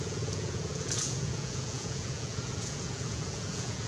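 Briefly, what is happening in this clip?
A steady low mechanical drone with a few faint, sharp ticks scattered through it.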